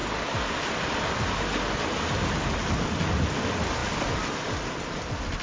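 Steady rush of water, with wind rumbling and buffeting on the microphone.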